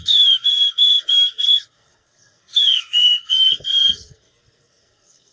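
A pigeon keeper whistling at his flock in the air: a quick run of about seven short, shrill whistle blasts, a pause of about a second, then four or five more.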